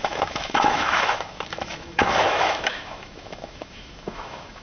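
Hands mixing raw prawns with salt and turmeric in a steel bowl: a wet, crackling rustle in bursts over the first three seconds, with one sharp knock about two seconds in, then only a few faint ticks.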